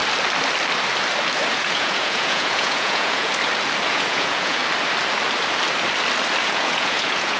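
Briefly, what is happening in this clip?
Steady rain falling, an even hiss with faint scattered drop ticks throughout.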